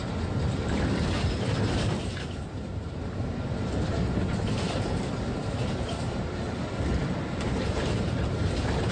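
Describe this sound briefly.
Ride noise of a Mercedes-Benz Citaro C2 city bus under way.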